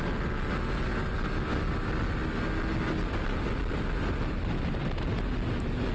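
Loud, steady wind rush on the microphone over a Yamaha R15M sport motorcycle's single-cylinder engine running at about 90 to 100 km/h.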